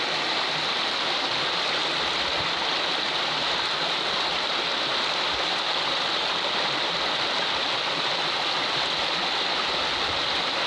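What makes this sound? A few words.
river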